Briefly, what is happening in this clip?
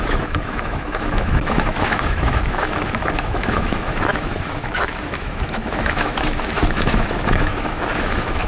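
Mountain bike riding down a dry dirt singletrack: tyres crunching over loose gravel and dry leaf litter.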